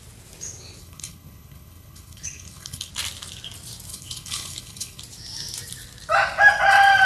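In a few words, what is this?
rooster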